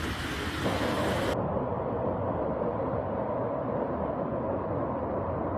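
Loud, steady rushing of muddy floodwater pouring through a street. The sound changes abruptly about one and a half seconds in and again near the end, where separate recordings are cut together.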